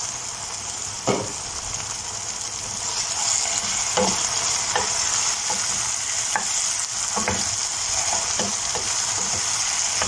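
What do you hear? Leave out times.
Potatoes, onion and tomato sizzling in oil and butter in a frying pan while being stirred, a utensil knocking and scraping against the pan now and then.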